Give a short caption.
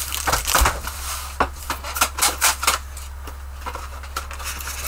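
A 2019-20 Upper Deck Allure hockey card box being unwrapped and opened: wrapper tearing and crinkling in stretches, with scattered sharp taps and knocks as the box and packs are handled. A steady low hum runs underneath.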